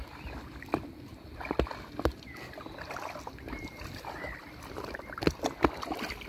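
Kayak paddle dipping and splashing in calm river water as an inflatable kayak is paddled, with about five sharp knocks scattered through.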